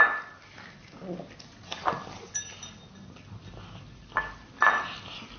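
Cats eating dried fish from glass bowls: about five sharp clinks of glass, two of them with a short ring, the loudest just after the start and about four and a half seconds in, with quieter crunching and scraping between them.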